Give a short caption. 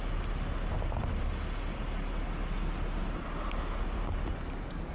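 2005 Honda Pilot crawling slowly over rough off-road ground: a steady rumble of engine and tyres, with a few sharp knocks along the way.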